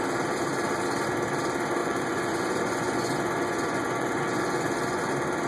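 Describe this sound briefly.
Film projector running: a steady mechanical whirr with a constant low hum, unchanging throughout.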